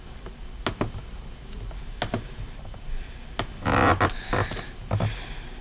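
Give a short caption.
Scattered light taps and clicks from working a drawing program (picking brushes and painting a stroke).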